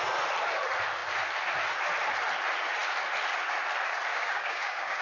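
Audience applause breaking out all at once and continuing steadily, thinning slightly near the end.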